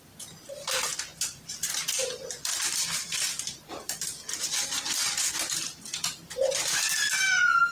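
Knife slicing a log of cookie dough on parchment paper: a run of light crinkles, rustles and taps of the blade. Near the end a long high cry comes in, rising, holding one pitch, then falling, louder than the cutting.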